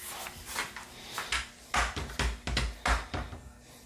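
Rifles being handled and set down: a run of sharp clicks and knocks with dull thuds, loudest about two to three seconds in.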